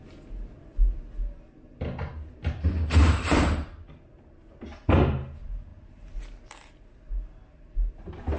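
Work noises inside an emptied refrigerator: a cordless drill-driver and plastic shelf parts knocking and sliding as screws are undone. The loudest stretch comes two to four seconds in, then one sharp knock at about five seconds and a few lighter knocks near the end.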